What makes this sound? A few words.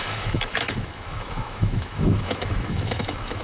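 bicycle bell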